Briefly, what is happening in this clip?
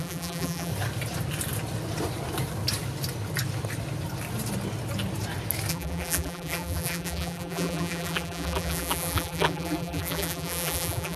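Long-tailed macaques eating fruit close by: irregular small wet clicks and smacks of chewing.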